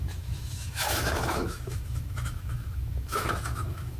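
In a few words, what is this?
paper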